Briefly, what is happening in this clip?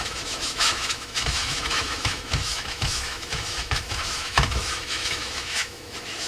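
A damp towel wiped round and round the glassine-wrapped outsides of rocket motor propellant grains, a continuous scuffing rub, to wet them before gluing. A few light knocks come as grains are stood back on the table.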